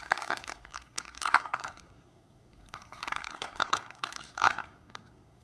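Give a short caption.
Utility knife cutting a bar of soap.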